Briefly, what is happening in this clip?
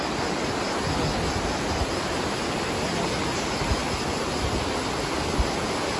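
Steady outdoor rushing noise.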